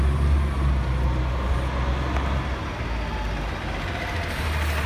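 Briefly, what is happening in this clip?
City transit bus engine running steadily.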